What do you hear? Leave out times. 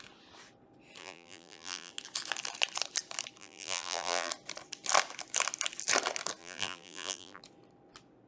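The shiny foil wrapper of a 2021-22 Panini Prizm Basketball cello pack crinkling and tearing as it is ripped open by hand.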